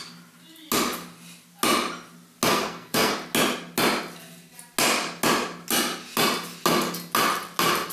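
Japanese nata, a heavy single-bevel wood cleaver, chopping into the edge of a wooden board and knocking off chips: about seventeen sharp strikes, spaced irregularly at first and then coming faster, about two a second, in the second half.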